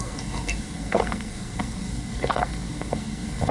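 A person drinking from a glass, with three short swallowing gulps about a second and a quarter apart over a faint steady hum.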